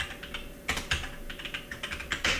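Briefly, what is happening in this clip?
Typing on a computer keyboard: a run of irregular key clicks.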